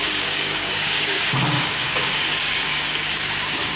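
Juice filling and capping line running: a steady machine hum with two short hisses and a few sharp clicks, and a dull thump about one and a half seconds in.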